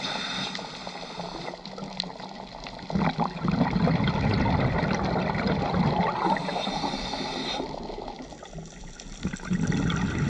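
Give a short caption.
Underwater recording of a scuba diver breathing through a regulator: a short hiss on each inhale.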